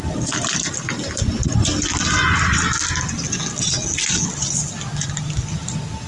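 A cat chewing on prey it has caught, with irregular crunching clicks as it bites.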